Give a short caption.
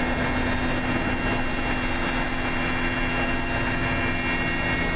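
Mi-8-type helicopter's twin turboshaft engines and rotor running steadily, a constant turbine whine over the rotor drone, heard inside the cockpit.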